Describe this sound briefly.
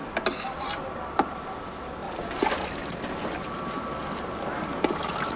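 Sharp clicks and knocks of a knife and metal utensils against a metal pot and bowl at a street food cart.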